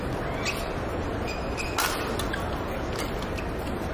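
Badminton rackets striking a shuttlecock in a fast rally: a string of sharp hits at irregular intervals, the loudest about one and a half seconds in, with brief shoe squeaks on the court and a steady arena crowd murmur underneath.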